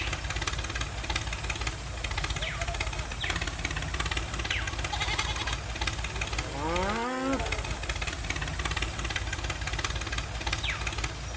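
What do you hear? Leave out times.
Tractor engine sound running steadily with a fast knocking beat, laid over a toy tractor.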